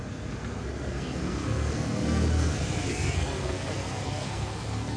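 A motor vehicle driving past close by in street traffic, its engine and tyres swelling to a peak about two and a half seconds in and then fading.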